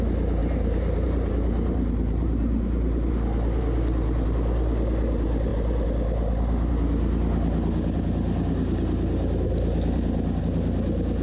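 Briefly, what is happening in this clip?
A sportfishing boat's engine running steadily under way, a constant low drone with wind and water hiss over it.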